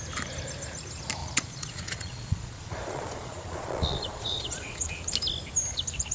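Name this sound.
fishing reel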